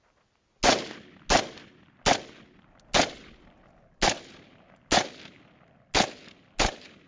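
BCM M16A5 AR-15 rifle in 5.56 with a rifle-length gas system and H buffer, fired nine times in single shots at a steady pace, a bit under a second apart. Each shot is followed by a short echoing tail.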